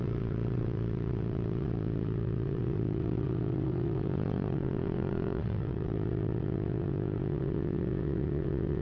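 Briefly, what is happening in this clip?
Yamaha XSR155's single-cylinder four-stroke engine through an aftermarket Akrapovic-replica exhaust, ridden under way.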